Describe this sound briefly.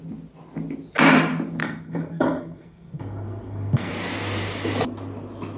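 Metal engine parts being handled during hand disassembly of a three-wheeler engine: a few knocks and clunks.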